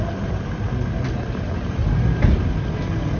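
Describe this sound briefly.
Large SUVs' engines running at low speed, a steady low rumble.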